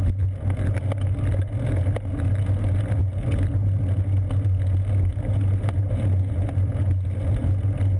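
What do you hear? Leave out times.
Riding noise from a bicycle, picked up by a seat-post-mounted GoPro Hero 2 in its housing: a loud, steady low drone and rumble as the bike rolls along pavement, muffled in the highs, with small knocks from bumps and joints in the path.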